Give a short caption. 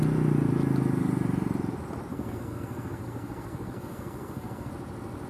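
Motorcycle engine running as the bike moves off at low speed.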